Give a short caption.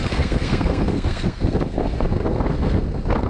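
Wind buffeting the microphone over the splashing and sloshing of legs wading through shallow water.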